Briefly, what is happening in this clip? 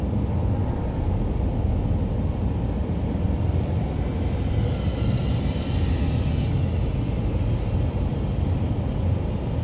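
Car driving on city roads: a steady low rumble of engine and tyre noise.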